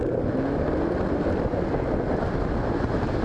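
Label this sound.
car engine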